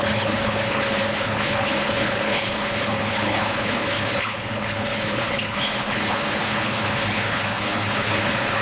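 Steady drone of a commercial kitchen's wok range and extractor fan, a constant hum, with a few light clinks of a metal spoon against plates as fried rice is dished up from the wok.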